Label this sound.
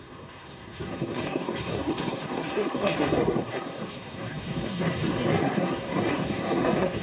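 steam locomotive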